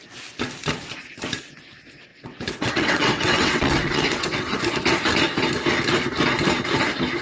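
Popcorn popping in a covered saucepan, first as scattered pops. About two seconds in, the pan is shaken on the gas hob's grate, giving a steady, louder rattle of corn and metal.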